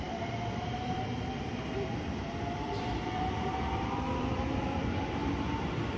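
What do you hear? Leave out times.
JR West electric multiple unit pulling out and accelerating, its motors giving a whine of several tones that climbs steadily in pitch as the train gathers speed, over the rolling of wheels on rail that grows louder as the cars pass.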